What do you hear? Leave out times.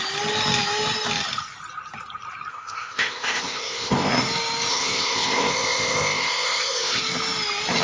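Electric hand mixer beating cake batter in a glass bowl: a steady motor whine that wavers a little in pitch as the beaters work the mix.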